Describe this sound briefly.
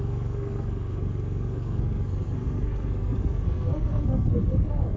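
Motorcycle engine running steadily while the bike is ridden.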